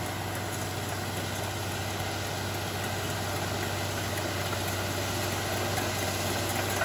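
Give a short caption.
Komatsu D85EX crawler bulldozer's diesel engine running steadily as the dozer pushes earth.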